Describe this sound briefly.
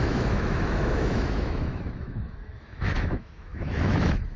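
Wind buffeting the microphone of a Slingshot reverse-bungee ride's onboard camera as the capsule is flung into the air.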